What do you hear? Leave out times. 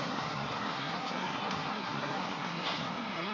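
Class 165 diesel multiple unit heard from inside the carriage.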